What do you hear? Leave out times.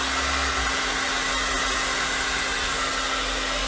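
Handheld hair dryer blowing steadily.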